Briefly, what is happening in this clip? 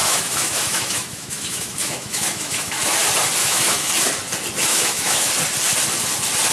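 Packaging being handled during an unboxing: an irregular run of rustling and crinkling, with no steady rhythm.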